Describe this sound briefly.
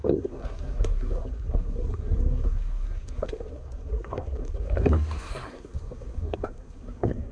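Water rushing and bubbling, heard underwater through an action camera's housing, with uneven low rumbling surges and scattered sharp clicks and knocks.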